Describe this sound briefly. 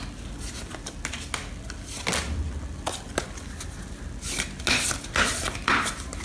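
Oracle cards being handled and dealt out by hand: scattered sharp snaps and taps as cards are flicked off the deck and laid down.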